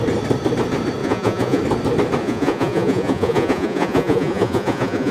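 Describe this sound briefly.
Electric commuter train running past, its wheels clicking rapidly over rail joints.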